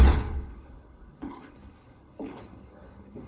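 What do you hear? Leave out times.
Wooden interior door being opened and shut, with a run of knocks and thuds.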